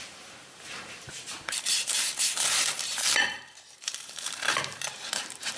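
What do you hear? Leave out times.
Large kitchen knife sawing down through a fried chicken burger, the crisp breaded coating and bun crunching and crackling.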